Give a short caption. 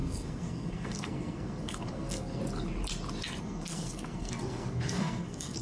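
Close-miked eating by hand: wet clicks and smacks of chewing rice and chicken skin curry, with fingers squishing rice and curry together.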